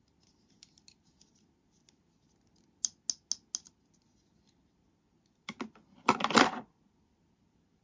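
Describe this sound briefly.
Plastic toy doctor-kit pieces clicking and clattering as they are handled and snapped into their plastic case. A few quick clicks come first.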